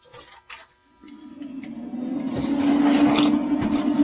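A steady low machine hum starts about a second in and grows louder, with light rustling and knocks from a cardboard box being handled.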